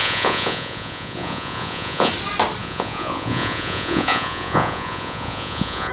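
Shredded cabbage, carrot and peppers sizzling in an aluminium kadai while a slotted metal spatula stirs them, scraping and clinking against the pan several times.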